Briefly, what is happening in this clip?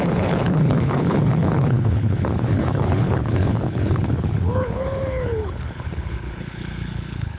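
Honda motocross dirt bike engine running under way, with wind on the handlebar-mounted phone's microphone.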